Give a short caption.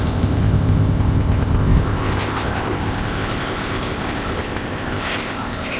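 Engine and road noise of a moving vehicle heard from inside the cabin.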